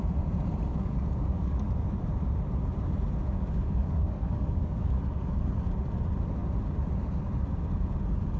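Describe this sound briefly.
Steady low rumble of a vehicle driving along a road: engine and tyre noise heard from inside it.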